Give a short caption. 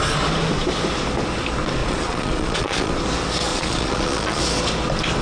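Rustling and light clicks as an infant car seat and its harness are handled with a newborn being settled in.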